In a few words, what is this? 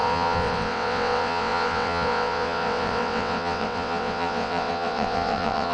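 grinder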